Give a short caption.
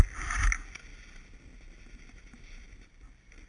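Snowboard sliding over hard-packed groomed snow, a steady scraping hiss.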